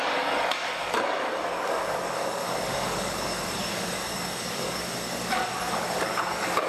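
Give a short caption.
Skateboard wheels rolling over a smooth concrete floor, with a few sharp knocks from the board.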